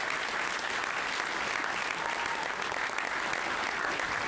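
Audience applauding, dense steady clapping that dies away near the end.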